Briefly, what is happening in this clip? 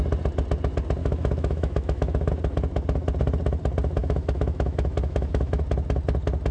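Motorized rail speeder running along the track, its small engine beating with a rapid, even pulse over a deep, steady hum.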